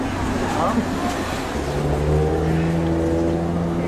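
Street ambience with a motor vehicle's engine running, a steady low hum joined about two seconds in by a held engine tone, over background voices of people.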